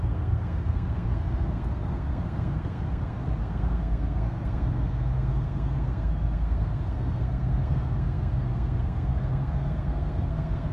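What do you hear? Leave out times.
Steady low road rumble inside a moving car's cabin: tyre and engine noise while driving.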